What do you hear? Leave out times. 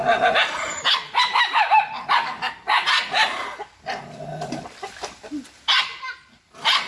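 A dog barking over and over in short, irregular barks.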